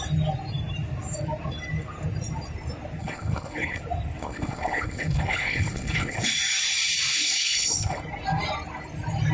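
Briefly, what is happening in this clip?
Loaded eucalyptus log wagons of a freight train rolling past: a steady low rumble of steel wheels on the rails, with faint wheel squeals.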